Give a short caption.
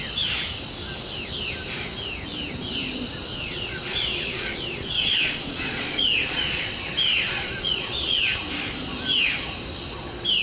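Forest ambience: a steady high-pitched insect drone.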